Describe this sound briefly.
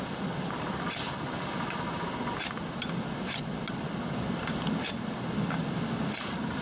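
A UST Spark Force ferrocerium rod scraped again and again along the coated spine of an Ontario RTAK II knife.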